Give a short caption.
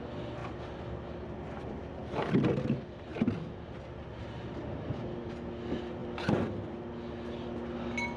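Diesel truck engine idling steadily, with a handful of short, sharp metallic knocks and clanks coming and going over it.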